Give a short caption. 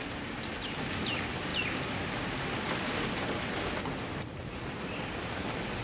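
Heavy rain pouring onto leafy bushes and trees, an even, steady hiss.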